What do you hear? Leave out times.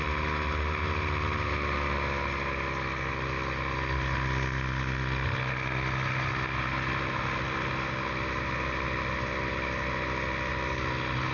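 Paramotor engine and propeller running steadily in flight, heard from the pilot's seat.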